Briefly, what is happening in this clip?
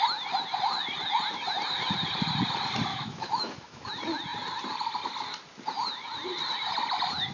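Trampoline springs squeaking in fast, dense chirps as children bounce, with a few short pauses.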